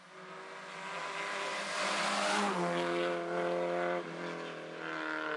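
Historic rally car engine at high revs, getting louder as the car comes on and peaking about halfway through. Its pitch drops suddenly about two and a half seconds in, holds steady, falls again a second and a half later, then climbs.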